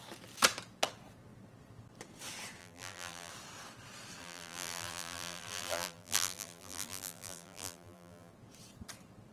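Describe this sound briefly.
Hands handling a cardboard sweets box and its paper sleeve: two sharp clicks of the cardboard.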